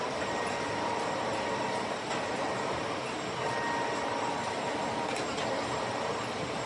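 Machine-shop machinery running steadily, a dense mechanical noise with a faint steady whine and a few sharp clicks.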